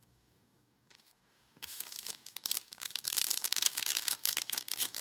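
Foil wrapper of a trading card pack crinkling and tearing open by hand. A few faint clicks come first, then a dense crackle starts about a second in and goes on.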